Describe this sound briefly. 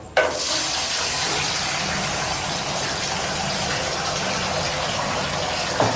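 Boiled mutton pieces going into hot oil in a karahi.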